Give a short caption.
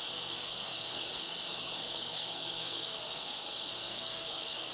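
Wide custom-built sawmill cutting through a burly Manitoba maple (box elder) log: a steady hiss of the blade in the wood, with a faint hum from the mill underneath.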